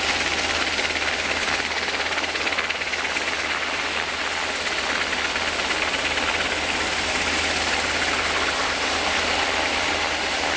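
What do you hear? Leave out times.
JASDF UH-60J rescue helicopter hovering, its main rotor and twin turboshaft engines running steadily, with a deep rotor thrum under a turbine hiss.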